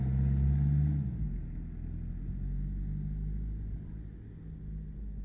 Soundscapes > Urban
20250514 1313 cars 2 phone microphone
atmophere, field, recording